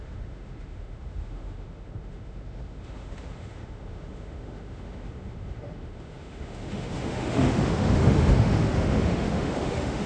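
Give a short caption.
Ocean surf washing against a boulder jetty.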